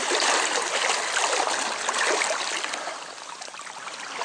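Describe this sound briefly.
River water swishing and trickling around waders as an angler wades through the current.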